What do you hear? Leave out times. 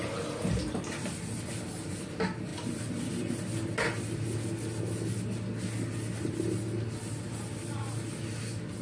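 Kitchen sink sounds: water running with dishes and cutlery clattering now and then.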